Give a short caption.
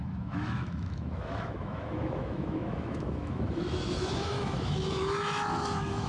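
Ultra4 off-road race cars driving past on a dirt course, their engines revving with the pitch rising and dropping through throttle changes and shifts, in several separate passes.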